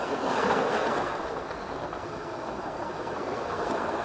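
Small sea waves washing and splashing over rocks at the foot of a concrete seawall, a steady wash that swells briefly about a second in.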